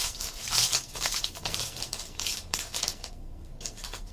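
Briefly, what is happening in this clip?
A trading card pack being opened and its cards handled.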